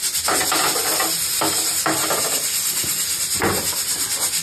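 Fresh puris being stacked into a round casserole: four light knocks and clatters as the puris and the casserole's lid are handled, over a steady hiss.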